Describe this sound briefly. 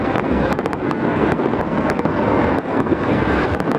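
Fireworks display in a dense, unbroken barrage: aerial shells bursting in quick succession, many rapid bangs and pops overlapping at a steady high level.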